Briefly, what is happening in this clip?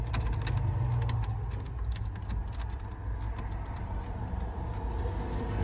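Scattered sharp clicks and small rattles of screws being worked loose by hand from a truck's plastic dashboard trim panel, over a steady low rumble.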